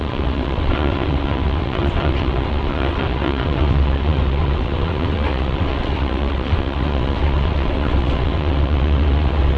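JNR 115-series electric train running along the line, a steady rumble of wheels on rail heard from inside the car, with a few faint clicks.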